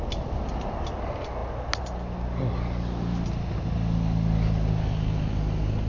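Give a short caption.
Wind rushing over a helmet-mounted camera's microphone while riding a downhill mountain bike, with a few sharp clicks and rattles from the bike.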